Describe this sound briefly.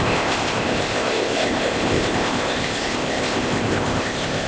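Double-stack intermodal freight cars rolling past close by: a steady rumble of steel wheels on the rails, with a run of clicks from the wheels.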